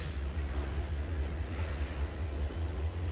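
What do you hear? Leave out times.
Freight cars rolling past on the rails with a steady low rumble of wheels on track.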